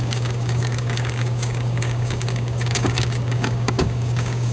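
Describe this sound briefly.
Small irregular clicks and taps of a hand screwdriver turning out a T25 Torx screw from the plastic blower motor housing.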